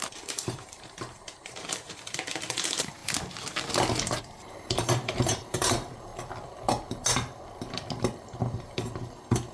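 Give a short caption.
A metal spoon clinking and scraping in a small stainless-steel bowl as butter and dark chocolate are stirred to melt over a pot of water.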